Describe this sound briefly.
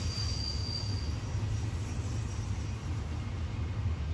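Double-stack intermodal freight train's container well cars rolling past: a steady low rumble of wheels on the rails.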